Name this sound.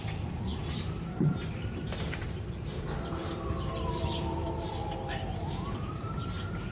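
siren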